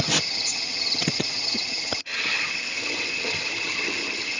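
Steady chorus of crickets trilling at night. A few light clicks sound in the first second and a half, and the sound drops out for an instant a little after two seconds.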